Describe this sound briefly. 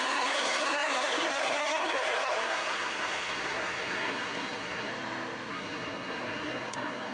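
Amtrak Capitol Corridor passenger train passing on the rails.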